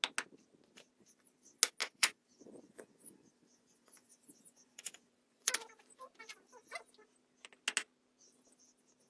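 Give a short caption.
Bricks being laid by hand in mortar: irregular sharp taps and clicks as each brick is set down and knocked into place with a small hammer, with light scraping in between.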